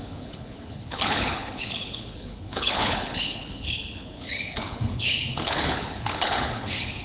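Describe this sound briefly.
Squash rally: the ball cracking off rackets and thudding against the walls of a glass-backed court, a quick irregular series of hits.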